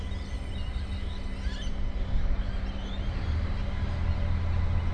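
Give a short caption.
Small birds chirping over a low rumble from an approaching Adelaide Metro 3000-series diesel railcar.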